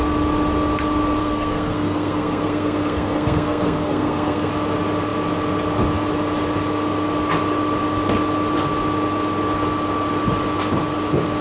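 Steady electrical hum inside a tram, with two steady tones and little running rumble, broken by a few faint clicks and knocks, the most prominent about 10.5 seconds in.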